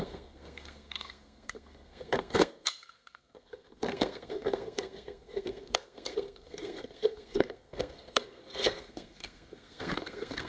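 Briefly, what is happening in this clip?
Cardboard and plastic packaging of a webcam box being handled and opened: irregular rustling, crinkling and scraping as the inner cardboard tray is slid out.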